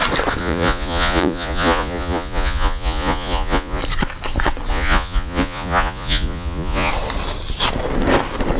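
Close-miked crunching and chewing of a mouthful of crushed ice dusted with green powder: a dense run of irregular sharp crackles as the ice is bitten and broken up.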